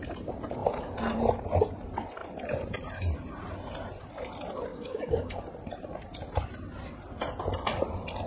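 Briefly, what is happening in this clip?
People chewing rice and chicken curry eaten by hand: wet mouth sounds and bites, with many small clicks of fingers and food on steel plates.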